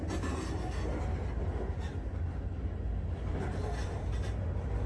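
Freight train rolling, heard from aboard one of its cars: a steady low rumble of wheels on rail with a few faint clacks.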